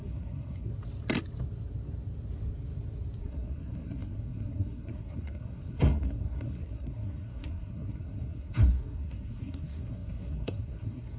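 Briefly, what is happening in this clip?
Cabin noise inside a moving highway bus: a steady low engine and road rumble with a few sharp knocks.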